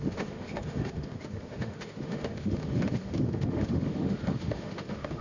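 Rattling and knocking of a vehicle jolting along a rough dirt road: many irregular clicks and knocks over a low rumble.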